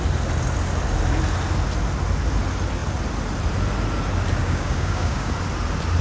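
Street ambience with a steady hum of passing road traffic.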